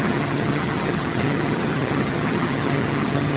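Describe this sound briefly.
A large truck engine running steadily with a deep, constant drone.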